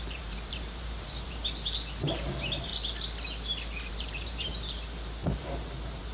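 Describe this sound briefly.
Small birds chirping in the background.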